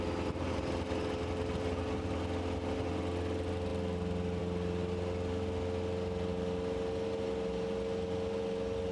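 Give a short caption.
Robin HR200 light aircraft's piston engine and propeller at takeoff power through the takeoff run and climb-out, a loud, steady drone heard inside the cockpit.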